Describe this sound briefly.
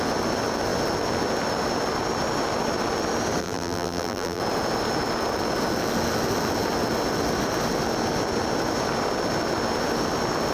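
FPV model aircraft's motor and propeller running steadily in flight, picked up by the onboard camera together with rushing wind, with a thin high whine on top.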